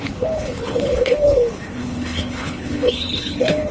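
A dove cooing: two pulsing coos of about a second each, each dropping in pitch at its end. A few sharp clicks come in between, as plastic cable ties on the crates are snipped.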